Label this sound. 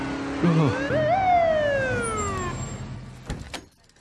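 siren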